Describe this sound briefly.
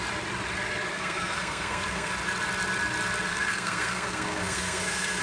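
CNC milling machine's end mill cutting a metal block under flood coolant: a steady machining whine over the spindle's hum and the hiss of the coolant spray.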